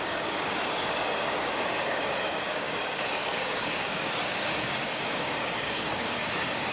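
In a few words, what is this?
freight train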